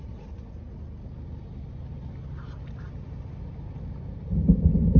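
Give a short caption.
Thunder rumbling, heard from inside a car.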